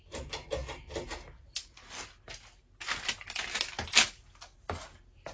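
A string of irregular clicks and knocks as someone switches a ceiling fan to medium speed and moves about in front of it; the loudest knock comes a little past three and a half seconds in.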